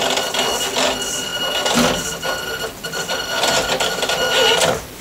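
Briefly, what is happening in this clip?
Axial RC rock crawler's electric motor and geared drivetrain whining in stretches as it is throttled on and off, with the tyres and chassis clicking and knocking over wooden slats.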